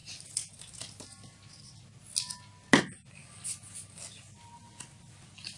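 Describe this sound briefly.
Cardboard-tube pieces and paper being handled on a tabletop: scattered rustles and scrapes.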